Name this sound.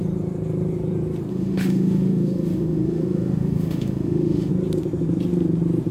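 cat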